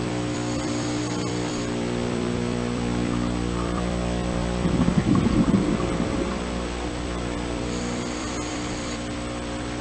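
Scuba diver breathing through a regulator underwater: a soft hiss of inhaling about half a second in and again near the end, and a louder rush of exhaled bubbles around the middle. All of it sits over a steady hum.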